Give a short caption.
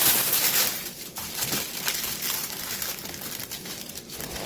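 Tissue paper rustling and crinkling as hands fold it back and dig into a cardboard box.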